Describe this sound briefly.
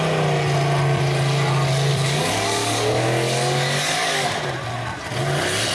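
A Chevy mega truck's engine revving hard under load in mud, its pitch swinging up and down again and again.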